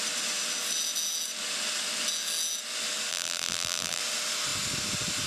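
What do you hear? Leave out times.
Small 4-inch angle grinder with a diamond wheel cutting granite to finish a corner cut: a steady motor whine over a harsh grinding hiss.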